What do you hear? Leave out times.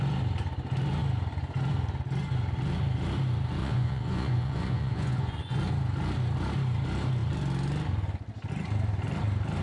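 TVS Radeon motorcycle's single-cylinder four-stroke engine running just after a kick start and being revved, its note rising and falling. The kick now engages and the engine runs with a newly fitted clutch plate, where before the slipping clutch kept it from starting.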